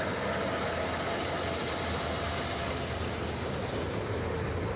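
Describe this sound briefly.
Tractor-driven combine harvester running steadily while it cuts and threshes crop: the John Deere 5310 tractor's diesel engine drones under load together with the combine's machinery.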